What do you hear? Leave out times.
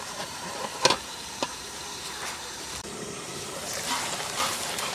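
Squash cubes sizzling in a metal karai while a metal spatula stirs them, with irregular clicks and scrapes of the spatula against the pan over a steady hiss.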